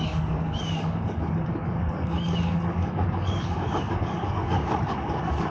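Axial SCX10 Pro RC rock crawler's electric motor and drivetrain whirring under load as the truck creeps up a rock face, rougher for a moment past the middle. A bird gives a short chirp over and over, about once a second.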